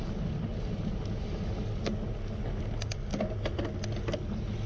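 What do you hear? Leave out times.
Wind buffeting the microphone of a camera riding along on a road bike, a steady low rumble with a few faint clicks scattered through it.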